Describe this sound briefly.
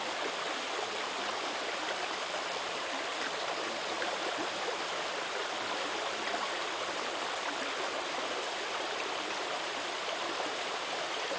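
A creek flowing, a steady, even rush of water.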